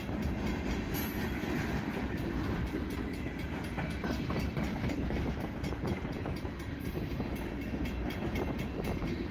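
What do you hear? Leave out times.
Loaded freight train cars rolling past at close range: a steady rumble of wheels on rail with a continuous clickety-clack of wheels over the rail joints.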